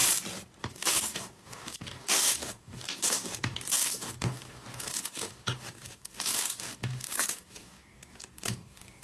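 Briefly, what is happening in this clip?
Pink slime being poked, squeezed and pulled apart by hand, giving many short, sharp crackling and tearing sounds in an irregular rhythm.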